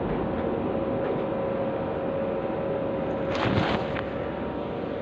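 Liebherr R9800 mining excavator running steadily with a constant whine, heard from inside its cab. About three and a half seconds in there is a brief rumbling clatter as the bucket dumps its load of rock into the haul truck's bed.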